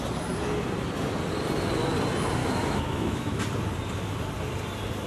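Road traffic: a steady rumble of passing vehicles, with a brief click about three and a half seconds in.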